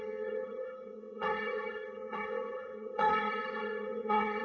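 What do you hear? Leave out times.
Small bronze church bell tuned to A-flat (as'), cast in 1985 and 92 cm across, swinging and ringing at close range in its tower.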